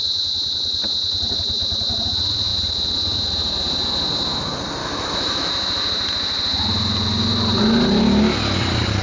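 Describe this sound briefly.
A steady high-pitched insect drone over the low hum of a vehicle engine idling.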